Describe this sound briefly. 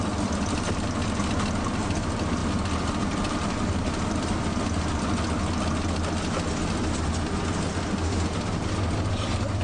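A TU7 narrow-gauge diesel locomotive's V12 diesel engine running steadily with a deep, even drone, heard inside the cab while the train is moving.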